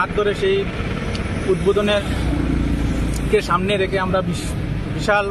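A man talking outdoors, in short phrases with pauses, over road traffic. A motor vehicle's low engine rumble swells up about two seconds in and fades about a second later.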